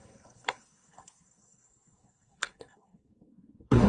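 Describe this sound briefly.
A few sharp cracks and clicks.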